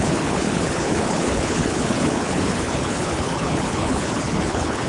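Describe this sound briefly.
Rough-sea surf breaking and washing up a sandy beach.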